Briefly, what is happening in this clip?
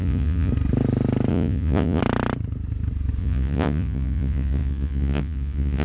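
Honda CRF250L's single-cylinder four-stroke engine through an FMF aftermarket exhaust, under way and rising and falling in pitch with the throttle. The note is broken by several short gaps.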